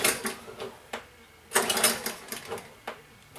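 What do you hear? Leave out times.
Ryobi RYi2200 inverter generator being pull-started.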